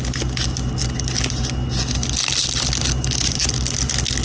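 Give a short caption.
Foil wrapper of a Pokémon booster pack crinkling and crackling under the fingers as it is picked at and pulled to tear it open.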